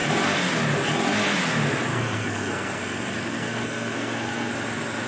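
Flood-soaked motorcycle engine running, revved a few times and then settling to a steady idle about one and a half seconds in, as water is driven out of it.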